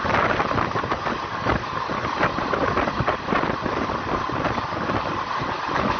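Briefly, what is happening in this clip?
Moving train heard from a window: a steady rattle and rumble of wheels on the rails with scattered short knocks, and wind buffeting the microphone.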